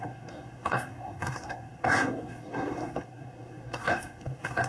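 Kitchen knife chopping peeled garlic cloves on a cutting surface: about five irregular, sharp knife strikes, with brief scraping between them.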